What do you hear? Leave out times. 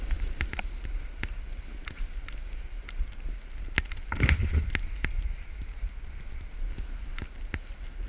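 Wind buffeting the camera's microphone during a fast descent on snow, with the hiss of edges sliding over snow. Irregular sharp knocks and clicks sound throughout.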